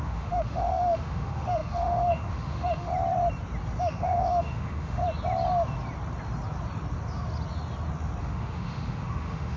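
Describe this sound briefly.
Morning birdsong.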